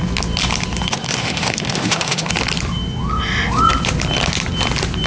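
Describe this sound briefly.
Thin plastic blind bag crinkling and crackling as it is torn open and handled by hand.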